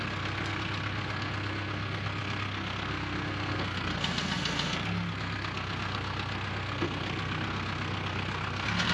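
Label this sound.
chainsaw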